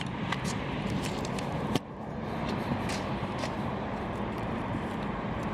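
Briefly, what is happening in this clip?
Steady road traffic noise, with light metallic clinks and scrapes from the wiper motor and steel linkage being handled.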